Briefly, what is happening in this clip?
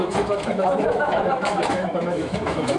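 Table football in play: the ball struck by the figures and the rods knocking.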